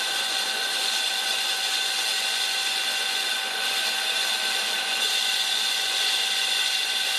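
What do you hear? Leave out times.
Chinese mill-lathe combination machine running under power, turning down the outer diameter of a lathe-chuck back plate.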